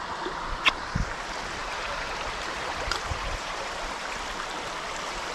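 Shallow stream running over a pebble bed: a steady rush of flowing water. A few faint clicks and low knocks come about a second in and again around three seconds.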